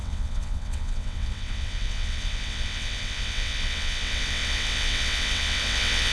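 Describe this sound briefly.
Bellanca Decathlon's 150 hp Lycoming engine and propeller running hard through the takeoff roll and lift-off, heard from outside the cabin with heavy wind rumble on the microphone.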